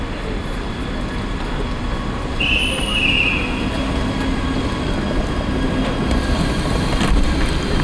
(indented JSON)
{
  "title": "Düsseldorf, HBF, Gleis - düsseldorf, hbf, gleis 18",
  "date": "2009-01-24 16:02:00",
  "description": "At the main station on track numer 18\nsoundmap nrw: social ambiences/ listen to the people - in & outdoor nearfield recordings",
  "latitude": "51.22",
  "longitude": "6.79",
  "altitude": "48",
  "timezone": "Europe/Berlin"
}